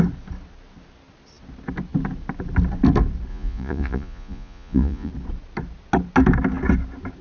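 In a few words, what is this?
kayak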